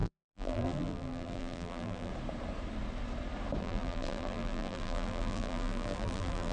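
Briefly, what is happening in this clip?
Mahindra Thar 2021 SUV creeping down a dirt track: a steady low engine hum with scattered small crunches and clicks from the tyres on gravel and dry leaves.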